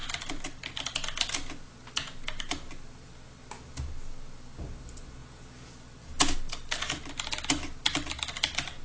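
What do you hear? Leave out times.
Typing on a computer keyboard in bursts of rapid key clicks with short pauses between them.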